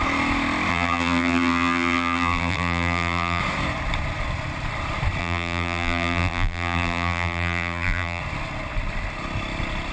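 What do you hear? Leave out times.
Motocross dirt bike engine racing hard, its pitch rising and falling again and again as the rider opens and closes the throttle through the track's corners and jumps. It is heard close up from the handlebars, loud throughout.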